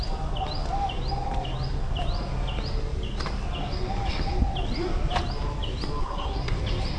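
A bird calling over and over, one short rising note about twice a second at an even pace, over a steady low rumble of background noise.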